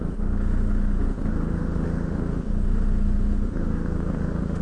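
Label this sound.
cat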